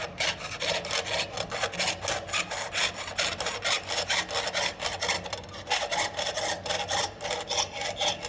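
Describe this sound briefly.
Jeweler's saw blade cutting thin copper sheet: a rapid stroke-by-stroke rasping.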